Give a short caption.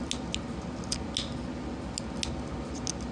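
Small irregular clicks and snaps of a 3D-printed nylon gate latch's printed-in-place hinge as its hook is worked back and forth by hand, the pivot freshly broken free. A few of the clicks are much sharper than the rest.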